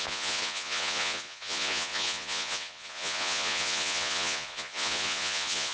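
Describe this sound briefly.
Clear plastic garment bag crinkling and rustling as a jersey is worked out of it by hand.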